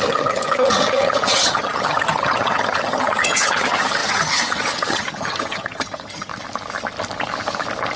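Potato-and-tomato curry bubbling at a boil in a steel pan. A metal clank comes about half a second in as the steel plate lid comes off, followed by a metal spatula scraping and stirring through the curry as the potatoes are checked for doneness.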